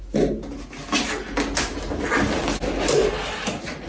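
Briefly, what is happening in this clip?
A cardboard mailer box being opened by hand: irregular scrapes, rustles and light knocks of the cardboard as the lid and flaps are worked open.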